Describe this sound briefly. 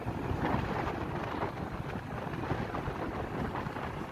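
Wind rushing over the microphone of a moving motorbike, mixed with the steady noise of road traffic.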